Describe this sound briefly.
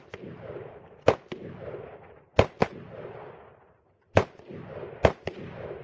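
AR-15 rifle firing a long string of single shots at an uneven pace, each crack trailed by a short echo.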